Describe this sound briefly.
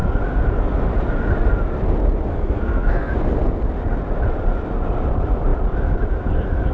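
Motorcycle engine running steadily while cruising along a road, with a continuous rush of wind and road noise on the microphone.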